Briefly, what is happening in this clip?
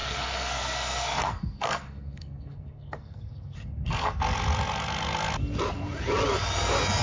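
Power drill driving screws into wooden fence rails, run in several spells with short stops between; each spell starts with the motor's whine rising in pitch.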